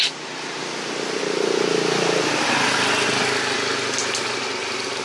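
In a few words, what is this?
vehicle engine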